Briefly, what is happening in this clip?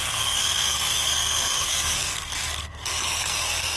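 Electric drive motor and gearbox of a homemade four-wheel-drive remote-control model tractor whining steadily under load as it pulls a disc harrow through sand.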